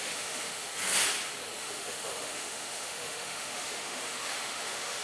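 Cobra III rotary-arm stretch wrapping machine running as its arm circles the load: a steady mechanical noise, with a short loud hiss about half a second in.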